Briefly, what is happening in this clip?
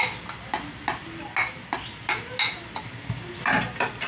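Wooden spatula tapping and scraping against a ceramic bowl as chopped onion is pushed out of it into a pot.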